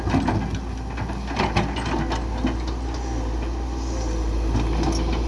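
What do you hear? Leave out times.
Caterpillar 312BL hydraulic excavator working: its diesel engine runs steadily underneath, with irregular sharp knocks, clanks and scrapes as it works rock and soil.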